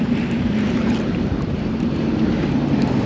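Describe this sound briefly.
A boat motor running steadily, a low even hum, with wind noise on the microphone.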